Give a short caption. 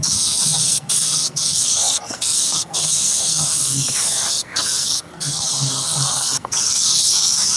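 Aerosol spray paint cans hissing in long sprays, cut off briefly many times as the nozzle is released and pressed again.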